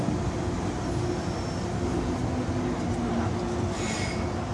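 Inside a moving MTR M-Train carriage: the steady rumble of the train running on the rails, with a constant motor hum. Two short high-pitched squeals, one just after the start and one about four seconds in.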